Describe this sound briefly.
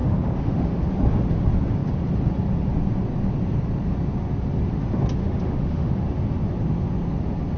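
Nagasaki Electric Tramway Series 202 tram, a 1950 Nippon Sharyo car with resistor control, running along the line: a steady rumble of wheels on rail with occasional sharp clicks.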